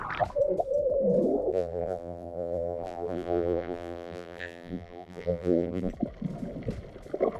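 Muffled underwater sound from a submerged action camera while snorkelling: a burst of splashing as it goes under the surface, then a low, muffled water noise with gurgling and scattered clicks.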